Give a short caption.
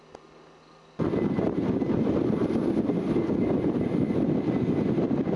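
A faint steady hum.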